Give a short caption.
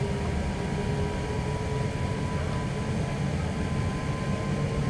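Cabin noise of an Airbus A380 taxiing: a steady low rumble from its Rolls-Royce Trent 900 engines and the cabin air.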